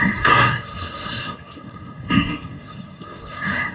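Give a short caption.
A spoon clinking and scraping in a steel bowl as kuzhambu is served.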